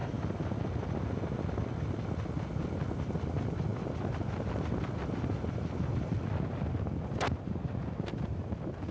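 Heavy wind buffeting on the microphone of a phone held on a moving motorcycle, with the motorcycle's road and engine noise beneath it. A sharp click about three-quarters of the way in.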